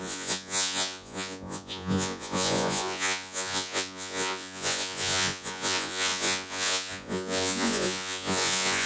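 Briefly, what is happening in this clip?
Gift wrapping paper crinkling and tearing as a wrapped box is unwrapped by hand, a dense, continuous rustle.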